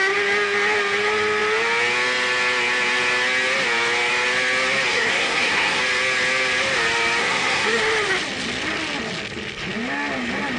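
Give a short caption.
Onboard sound of a kart cross buggy at racing speed. Its motorcycle-derived engine is revving hard.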